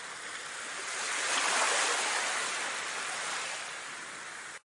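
Ocean surf sound: the hiss of a wave that swells to a peak about two seconds in, then recedes and cuts off abruptly near the end.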